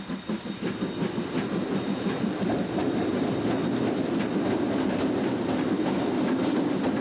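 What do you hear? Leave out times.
NZR Ab class Pacific steam locomotive Ab 608.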